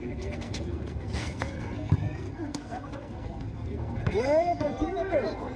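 Crowd of spectators chattering around an outdoor ecuavoley court, with one sharp knock about two seconds in. From about four seconds in, voices shout out louder, rising and falling in pitch.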